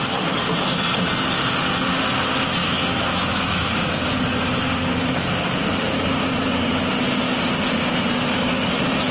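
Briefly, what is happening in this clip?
Hyundai crawler excavator's diesel engine running steadily under working load, its pitch shifting now and then as the hydraulics work.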